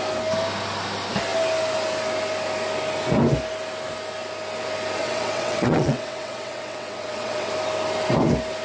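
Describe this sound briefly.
Bagged canister vacuum cleaner running with a steady high whine as its bare metal wand sucks up scraps of denim fabric from a ceramic plate.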